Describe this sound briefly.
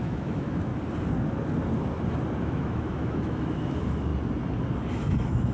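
Steady low rumble of a locomotive-hauled passenger train running along an elevated brick railway viaduct.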